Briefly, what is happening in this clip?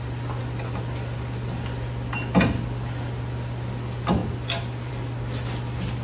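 A few sharp metal clanks and knocks.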